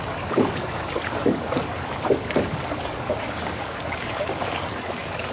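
Water lapping and slapping irregularly against the hull of a fishing boat at rest. A faint high hiss joins about four seconds in.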